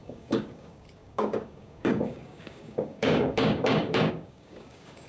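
Wooden knocks on a clinker boat plank as it is worked down to sit in its half lap at the stem. A few single knocks come first, then four louder ones in quick succession about three seconds in, and one more near the end.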